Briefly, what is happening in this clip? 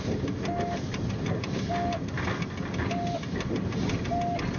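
Cab ride on the JNR C62 3 steam locomotive moving slowly: a steady rumble and rattle from the engine and wheels, with scattered knocks.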